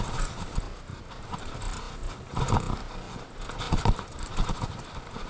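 Mountain bike clattering and rattling down a rough bike-park trail. Heavy thuds come right at the start, about two and a half seconds in and about three and a half seconds in, with lighter knocks in between.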